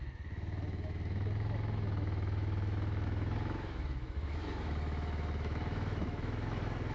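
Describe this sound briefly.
Motorcycle engine running steadily while riding along a rough gravel track.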